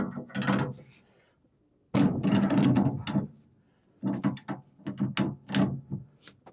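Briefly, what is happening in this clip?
Hand tools working on a furnace's gas valve piping: scattered bursts of metallic clicking and scraping.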